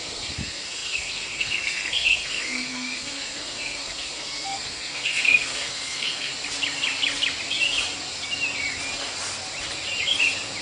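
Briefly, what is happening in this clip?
Many small birds chirping continuously, over a faint steady high hiss.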